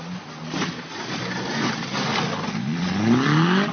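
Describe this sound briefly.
Rally car engine approaching on a snowy stage, growing louder as it comes closer.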